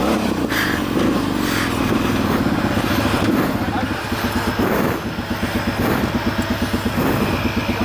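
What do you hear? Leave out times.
A vehicle's engine running as it drives slowly over rough grass.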